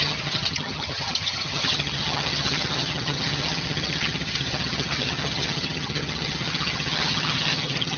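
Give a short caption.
Outrigger fishing boat's small engine idling steadily, with scattered knocks and clicks on deck.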